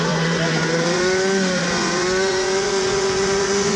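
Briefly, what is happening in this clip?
100-horsepower engine-swapped John Deere Gator UTV running with a short, chopped exhaust while being driven.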